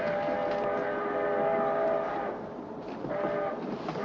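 Train whistle sounding a chord of several tones: one long blast of about two and a half seconds, then a short blast near the end.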